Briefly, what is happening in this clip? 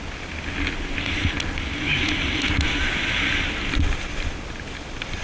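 Snowboard sliding through deep powder snow.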